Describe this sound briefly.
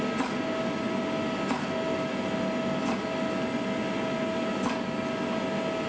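Forging press running with a steady, loud machine hum and whine.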